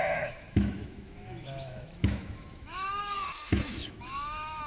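Sheep bleating, a few wavering calls, the loudest about three seconds in. A high thin whistle-like tone sounds over them, and there are a few sharp knocks.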